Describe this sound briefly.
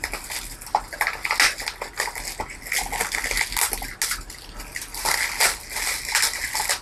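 Crinkling and crackling of plastic shrink wrap as it is torn and peeled off a DVD case, with a few sharp plastic clicks.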